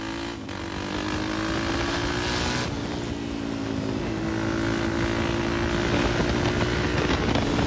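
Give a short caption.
Dirt bike engines running, their pitch rising and falling with the throttle.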